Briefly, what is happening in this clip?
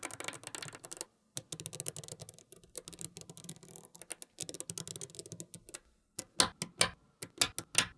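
Small magnetic balls clicking and clattering against one another as they are set into a flat grid by hand.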